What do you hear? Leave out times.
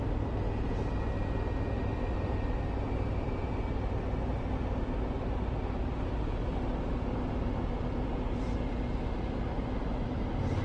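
Triumph Scrambler 900's parallel-twin engine running steadily while the motorcycle cruises, mixed with a steady rush of wind noise.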